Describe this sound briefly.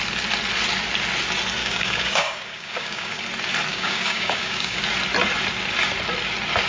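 Ground beef, sausage, rice and stewed tomato mixture sizzling in a nonstick pan while a wooden spoon stirs it, with many small scraping clicks.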